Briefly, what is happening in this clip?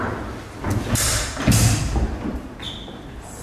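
Scattered knocks and thuds from a longsword sparring bout: steel feders striking and fencers' feet on a wooden floor, with a couple of short high rings.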